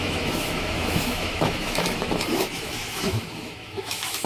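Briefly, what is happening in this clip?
Cutter blade slitting the seal on a cardboard motherboard box, with scattered taps and scrapes as the box is handled and opened.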